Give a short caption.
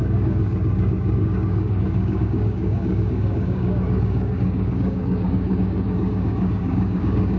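Chevrolet Chevelle's engine idling steadily at a low, even pitch, close by, with voices in the background.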